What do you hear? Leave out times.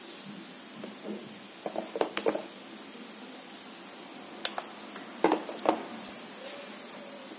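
Light plastic clicks and knocks as a small UV curing lamp is handled, lifted off the phone and set back down over it, in three loose clusters.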